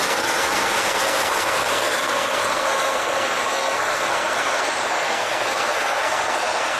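Grain hopper wagons rolling steadily past on the rails, with the diesel engines of two S-class locomotives running under load and slowly fading as they move away.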